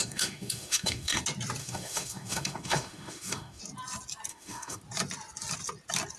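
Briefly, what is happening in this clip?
Ratchet socket wrench clicking in irregular short runs as it tightens the clutch-bell nut on a TVS Ntorq 125 scooter's belt-drive clutch, with metal clinks from the tool and clutch parts.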